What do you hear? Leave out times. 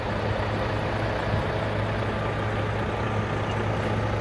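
Volvo FH500 tractor unit's 13-litre straight-six diesel engine idling steadily, an even low hum.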